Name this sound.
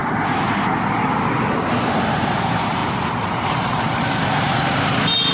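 traffic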